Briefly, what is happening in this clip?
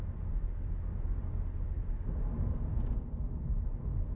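In-cabin sound of a BMW 535i (F10) driving on the road: its turbocharged 3.0-litre inline-six runs under a steady low rumble of tyre and road noise.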